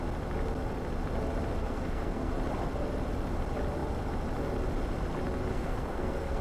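Yamaha motorcycle engine running steadily at cruising speed on the open road, loud on the bike-mounted camera, its engine note wavering a little as the throttle changes.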